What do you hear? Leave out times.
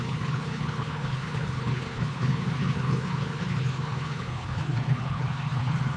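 Gas-engine pressure washer running steadily, with the noise of its high-pressure water spray hitting concrete.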